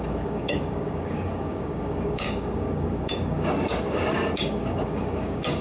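Metal spoon clinking and scraping against a ceramic plate while scooping up fried rice: about seven short, sharp clinks at uneven intervals.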